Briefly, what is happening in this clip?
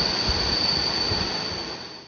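Passenger train coach running on the rails, heard through an open window: steady wheel and rail rumble.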